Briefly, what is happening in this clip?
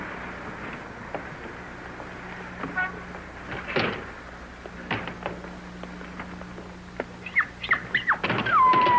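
A dog whining, in several drawn-out, wavering whines, some of them falling in pitch.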